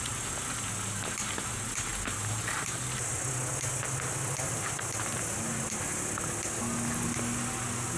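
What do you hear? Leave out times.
A steady high chirring of crickets.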